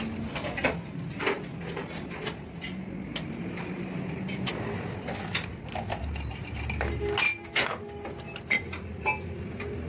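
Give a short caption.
Steel clutch-disc hub parts, plates and washers, clinking and clicking against each other and the disc as they are handled and fitted by hand, over a faint steady low hum.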